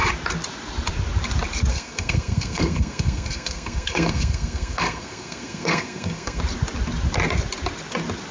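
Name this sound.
spoon stirring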